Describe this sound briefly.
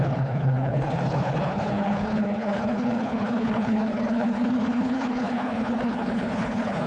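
Volkswagen Golf Mk2 race car's engine revving hard, its note rising and falling again and again as the car accelerates and lifts off between the cones of a slalom course, inside a large exhibition hall.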